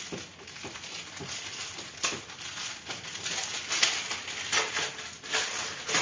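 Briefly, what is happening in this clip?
Small plastic bags of diamond-painting drills crinkling and rustling as they are handled, in irregular crackles.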